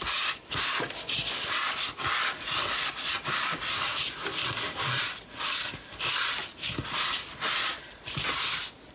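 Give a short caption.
Damp sponge wiped back and forth over a sheet of printing paper to wet it for printing.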